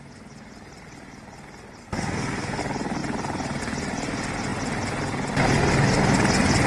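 AH-64 Apache helicopter running, its rotor beating in a fast, even rhythm over steady engine noise. It is faint at first, jumps louder about two seconds in, and louder again about five and a half seconds in.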